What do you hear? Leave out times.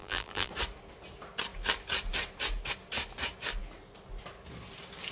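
Red onion being grated on a stainless-steel box grater.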